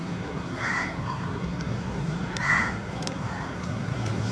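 A crow cawing twice, about two seconds apart, over faint outdoor background noise.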